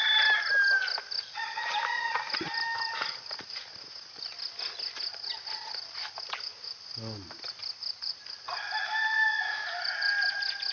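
Roosters crowing: two long crows close together at the start and a third about nine seconds in, over a fast, even chirping of insects.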